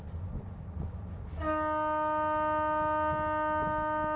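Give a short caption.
Low rumble of a running locomotive heard from its cab.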